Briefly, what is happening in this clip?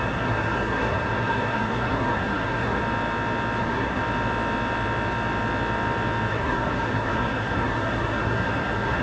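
Heat pump running steadily in heating mode: a constant low hum with several unchanging high tones above it.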